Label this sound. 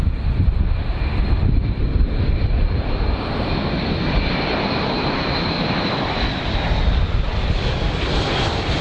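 turboprop aircraft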